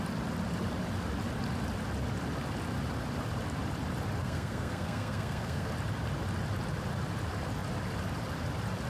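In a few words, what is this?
stream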